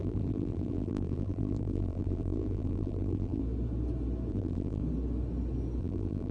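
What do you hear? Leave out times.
Cabin noise of a turboprop airliner on approach with its landing gear down: a loud, steady engine and propeller drone.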